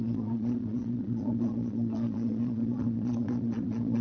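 Makeup sponge dabbing liquid foundation onto the face: faint soft pats, a few a second, over a steady low hum.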